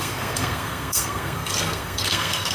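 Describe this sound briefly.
A metal spoon stirring dried jujubes (ber) with spices and water in a metal kadhai, clinking and scraping against the pan. There are a few sharp clinks.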